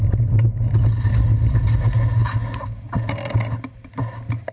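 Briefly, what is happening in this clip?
Loud steady low rumble of a bicycle riding on wet city streets, picked up by a handlebar-mounted GoPro Hero 2: road vibration and wind on the camera.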